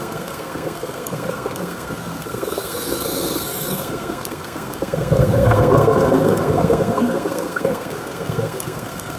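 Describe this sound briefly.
Scuba regulator breathing underwater, four breaths: each a short hiss of air drawn through the regulator.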